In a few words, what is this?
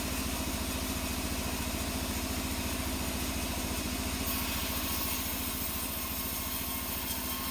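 band sawmill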